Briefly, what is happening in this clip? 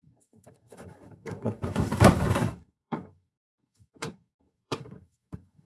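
A string of thunks and knocks as an old CRT television is lifted and dropped into a plastic wheeled trash bin.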